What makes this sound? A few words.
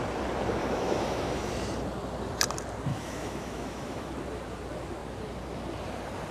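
ocean waves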